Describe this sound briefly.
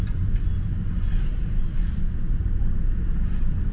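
Steady low rumble of a moving car, heard from inside its cabin.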